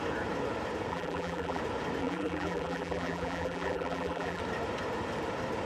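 Alco C420 diesel locomotive's engine running steadily, a loud even rumble close by.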